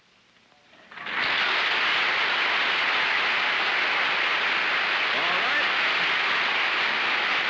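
A studio audience breaks into applause after a moment of quiet, about a second in, and keeps clapping steadily.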